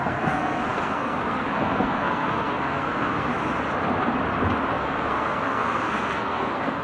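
Double-headed steam locomotives, a C11 leading and a C10 behind, working hard as they depart, heard at a distance as a steady exhaust rush with no distinct beats.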